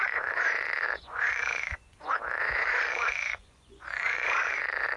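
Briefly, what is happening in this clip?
Edible frogs (Pelophylax esculentus) croaking in a pond.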